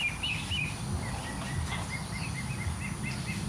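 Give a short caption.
Outdoor ambience with a bird chirping rapidly and repeatedly at one high pitch, a few sharp clicks, and a steady low background hum.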